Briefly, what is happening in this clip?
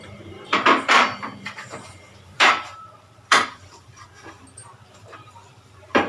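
Metal pan supports and burner caps of a glass-top gas stove clattering as they are lifted off, wiped and set back down.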